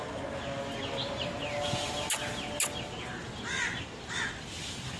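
Outdoor ambience with birds chirping, two sharp clicks about half a second apart midway through, then two short animal calls.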